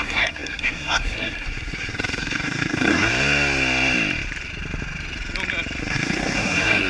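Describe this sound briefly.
KTM 450 SX-F single-cylinder four-stroke motocross engine under way, revving up and dropping back again and again as the rider works the throttle and gears. Steady wind rush over the camera sits under the engine.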